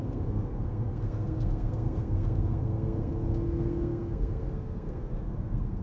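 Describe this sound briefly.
Audi SQ5 TDI's 3-litre six-cylinder diesel with sequential twin turbochargers pulling hard, heard from inside the cabin.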